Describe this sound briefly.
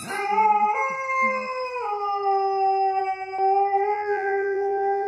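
Dog howling in long, steady notes.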